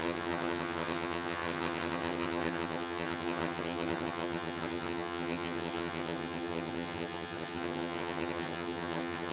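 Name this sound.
rain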